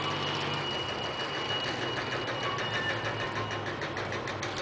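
Twin Detroit Diesel two-stroke engines of a small tug running, with a steady high whine over the diesel clatter; the engine note shifts about a second in.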